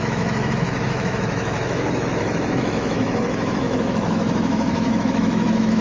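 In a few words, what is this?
soybean dehuller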